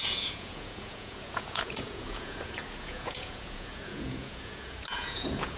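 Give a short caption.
Close-miked chewing of poha (flattened rice): wet mouth clicks and small crunches at irregular moments, with a few much sharper clicks standing out.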